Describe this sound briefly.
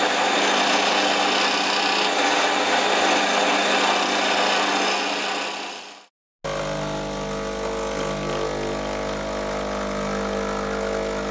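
Wood lathe spinning a timber handle blank while a hand turning tool cuts it, a steady scraping hiss of wood being shaved.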